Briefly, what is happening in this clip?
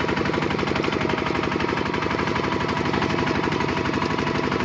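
Single-cylinder diesel engine of a Kubota two-wheel walking tractor running steadily while pulling a trailer, a fast, even chugging that holds the same pace and level throughout.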